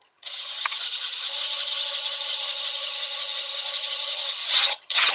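Drill motor running a blind rivet adapter's pulling mechanism, a steady whine with a high-pitched tone for about four seconds, then two short loud clatters as it stops, just before the spent mandrel comes out of the nose.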